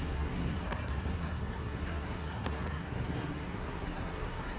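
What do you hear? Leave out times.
Steady low rumble of a stationary passenger train idling at the platform.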